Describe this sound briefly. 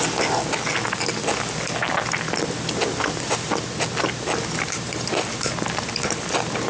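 Close-miked chewing of seared bonito and rice: a steady run of short, irregular wet mouth clicks.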